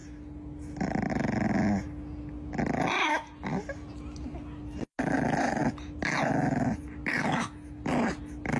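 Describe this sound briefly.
A bulldog puppy growling in repeated short bursts, some in quick runs and some single, with a steady faint hum underneath.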